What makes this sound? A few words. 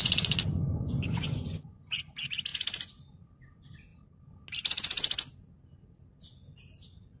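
songbird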